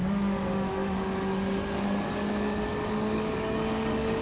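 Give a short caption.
Kawasaki Z900's inline-four engine through an Ixil SX1 full exhaust system, running at a steady pitch under way.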